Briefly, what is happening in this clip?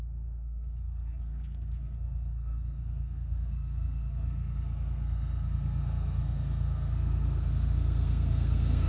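Diesel locomotives of a CN intermodal stack train approaching at high speed: a low engine rumble that grows steadily louder.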